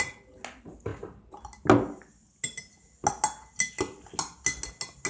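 A teaspoon stirring a drink in a cup, clinking against the sides. The clinks are irregular at first, then there is a louder knock, and from about halfway through the clinks come steadily at about four a second.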